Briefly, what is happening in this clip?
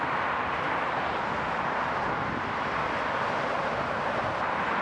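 Steady motorway traffic noise: the tyre roar of lorries and cars passing at speed.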